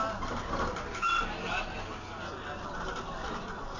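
Irisbus Cristalis ETB18 trolleybus standing at a stop with a steady low hum, under voices. A brief high-pitched tone sounds about a second in.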